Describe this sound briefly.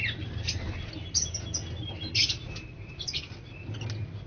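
Small pet parrots kept as love birds chirping and calling in short, high, scattered notes.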